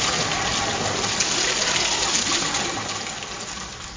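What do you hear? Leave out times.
Heavy rain pouring onto flooded concrete and standing water, a steady hiss of rain and splashing.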